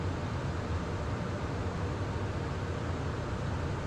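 Steady cockpit noise of a Beechcraft Premier 1A business jet in flight: a constant rush of air with a low hum underneath.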